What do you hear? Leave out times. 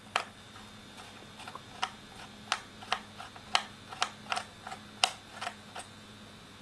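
Phillips screwdriver unscrewing a laptop's hard-drive mounting screws: a run of small, sharp, irregular clicks and ticks as the bit works in the screw heads.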